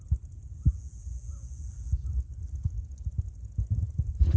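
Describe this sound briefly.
Wind buffeting and handling noise on a phone microphone.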